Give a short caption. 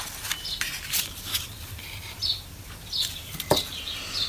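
Soft scratchy rustling and small clicks of twine being pulled off a spool and wrapped around a card panel, the card stock shifting on the mat.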